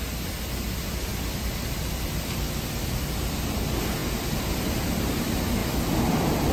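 An R160 subway train standing at the platform with its doors open: a steady hiss with a low rumble, typical of the car's ventilation running. It grows a little louder near the end.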